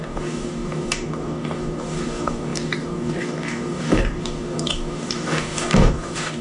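Baby quietly mouthing and chewing soft durian, faint wet little clicks and smacks. A soft thump about four seconds in and a sharper, louder one near the end.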